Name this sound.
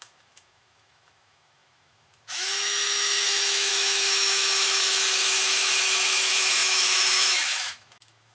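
power drill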